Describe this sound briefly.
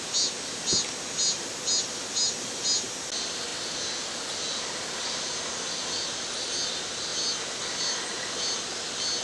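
Steady rush of flowing river water.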